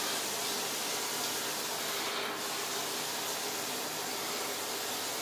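Steady low hiss with no distinct event: background noise.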